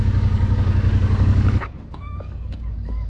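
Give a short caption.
Yamaha Ténéré 700's parallel-twin engine running steadily.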